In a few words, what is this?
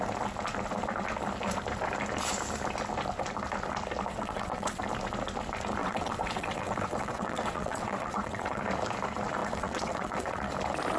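boiling curry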